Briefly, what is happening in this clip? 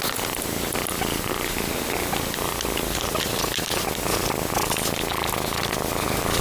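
A kitten purring steadily close to the microphone, with a few sharp clicks and rustles of handling over it.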